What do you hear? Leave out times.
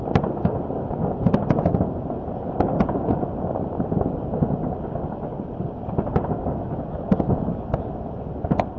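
Aerial fireworks going off: many sharp cracks and pops over a continuous low rumble of booms, with cold wind blowing on the microphone.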